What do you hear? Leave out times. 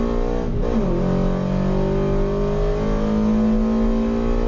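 Toyota GT86's turbocharged, straight-piped 2.0-litre flat-four at racing speed on track, heard from inside the cabin. The engine note climbs in pitch through each gear and drops back sharply at each shift or braking point, several times over.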